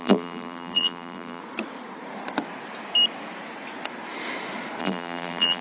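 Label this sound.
paint thickness gauge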